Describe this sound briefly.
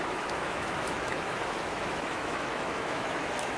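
River water rushing in a steady, even wash.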